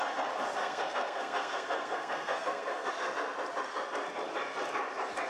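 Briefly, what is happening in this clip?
G scale model trains rolling along the track, their wheels clicking over the rail joints in a quick, steady rhythm.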